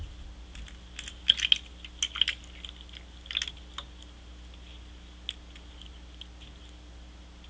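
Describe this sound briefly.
Plastic water bottle crinkling and clicking in the hand as water is poured from it into a plastic ice cube tray.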